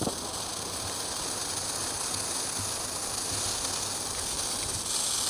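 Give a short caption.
A 'Hundehaufen' snake-type novelty firework burning with a steady hiss as it pushes out its dark ash worm.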